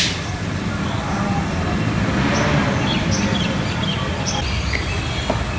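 Steady low background hum with two short sharp clicks just after the start, then a few faint, short bird chirps around the middle.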